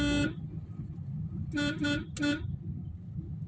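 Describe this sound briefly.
Vehicle horns honking in city traffic over the low rumble of a moving car heard from inside the cabin.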